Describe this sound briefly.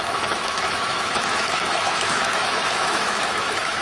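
LGB garden-scale model train running on its track, heard from close by. A steady gear whine carries throughout, with occasional sharp clicks as the wheels cross rail joints or points.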